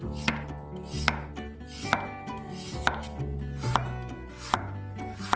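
Chef's knife slicing a raw potato into thin rounds on a bamboo cutting board: a crisp cut and tap on the board about every second, eight times, at an even pace.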